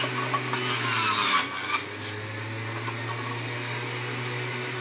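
Electric centrifugal juicer running with a steady motor hum. About a second in, a piece of fruit pressed down the feed chute is ground up with a burst of noise, and the motor drops in pitch under the load before picking up again.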